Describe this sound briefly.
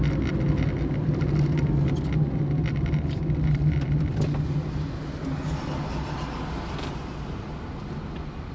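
Engine and road noise of a moving car heard from inside its cabin.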